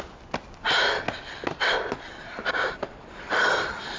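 Women panting and gasping hard for breath after running, in several loud breaths. Quick footsteps on pavement in the first two seconds, slowing and stopping.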